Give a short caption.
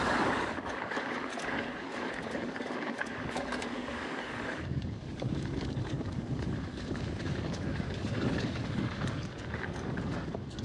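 Riding noise from a mountain bike on loose dirt singletrack, picked up by a GoPro Hero9 Black: wind rushing over the camera's microphone, tyres crunching over gravel and scattered rattles and ticks from the bike over bumps.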